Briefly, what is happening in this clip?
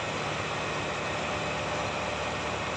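A fishing boat's engine running steadily at an even pitch, mixed with the wash of water and wind against the moving boat.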